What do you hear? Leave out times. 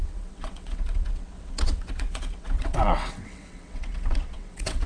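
Typing on a computer keyboard.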